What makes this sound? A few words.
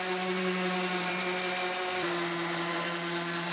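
orbital sander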